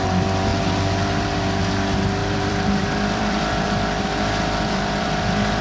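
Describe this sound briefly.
Outboard motor of a small boat running at a steady cruising pace.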